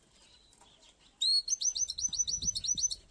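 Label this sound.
canary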